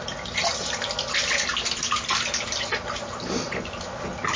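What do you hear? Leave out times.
Young domestic ducks splashing and dabbling their bills in bathtub water: a steady patter of quick splashes and pecks, with occasional duck calls.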